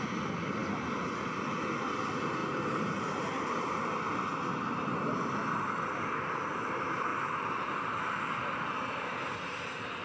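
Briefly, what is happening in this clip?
Eurofighter Typhoon's twin EJ200 turbofan engines: steady jet noise from a fighter in flight, with no clear rise or fall.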